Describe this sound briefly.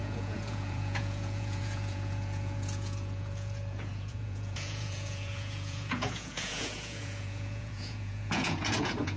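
JCB 3DX backhoe loader's diesel engine running steadily.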